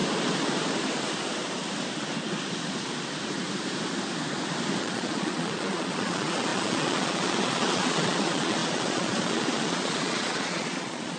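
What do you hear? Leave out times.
Ocean surf breaking close by and its foam washing up the sand in a continuous rushing hiss that swells and eases with each wave.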